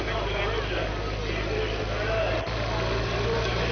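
Steady vehicle engine noise from the race convoy under the picture of a rider on the road, with a constant low hum and hiss from the old videotape recording. A single short click sounds just past halfway.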